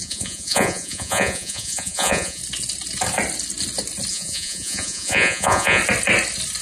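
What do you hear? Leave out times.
Chef's knife chopping an onion on a wooden cutting board: scattered single cuts.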